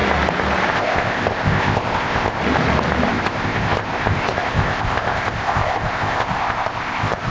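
Large crowd applauding steadily in a sports hall, a dense patter of many hands clapping that dies away right at the end.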